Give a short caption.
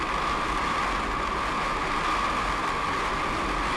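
Steady, loud noise inside a car driving through a heavy downpour: rain and wet-road tyre noise, with the engine running underneath. The noise stays even, with no thunder clap standing out.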